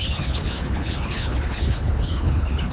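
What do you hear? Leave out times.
Small aviary birds (finches, weavers and bishops) chirping in many short, high calls scattered throughout, over a steady low rumble.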